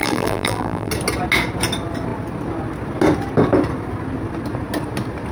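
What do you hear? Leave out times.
Metal spoon and fork clinking and scraping against a soup bowl and plate while eating.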